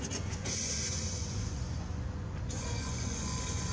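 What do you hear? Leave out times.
Actuators of a Letrons transforming car robot running over a steady low rumble.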